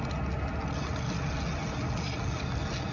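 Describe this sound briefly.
Steady low outdoor rumble.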